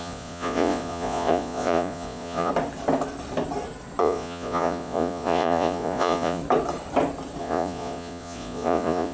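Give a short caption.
Wooden spatula stirring chicken pieces through thick spice paste in a metal pot.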